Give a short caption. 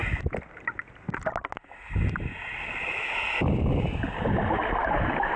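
Muffled underwater gurgling and water noise against a submerged action camera's housing while snorkelling.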